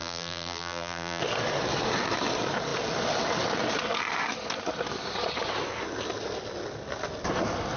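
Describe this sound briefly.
Skateboard wheels rolling over concrete and asphalt, the rumble swelling and fading as the riders push and cruise, with several sharp clacks of the wooden deck popping and landing.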